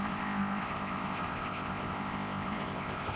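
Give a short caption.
Case 4T390 3.9-litre four-cylinder turbo diesel of a 1998 Case 580 Super L backhoe idling steadily.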